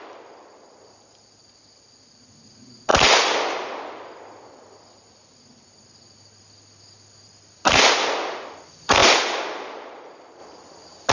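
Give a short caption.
Walther PPQ 9mm pistol firing unsuppressed.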